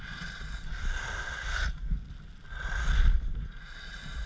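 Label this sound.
skis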